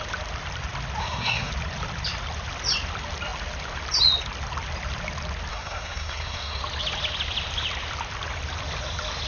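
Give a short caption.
River water flowing and trickling steadily, with birds calling over it.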